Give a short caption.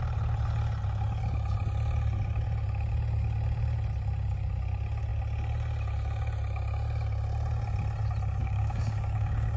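Dongfeng mini tractors' diesel engines running steadily under load while tilling soil, with a strong low hum.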